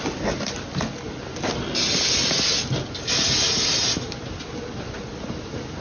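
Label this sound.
hiss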